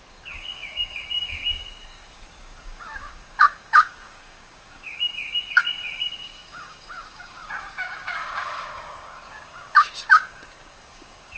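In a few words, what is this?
turkey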